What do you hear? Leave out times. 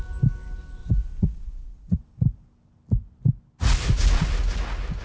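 Cinematic logo sting.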